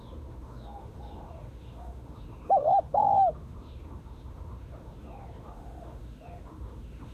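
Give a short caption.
Spotted dove cooing in short phrases.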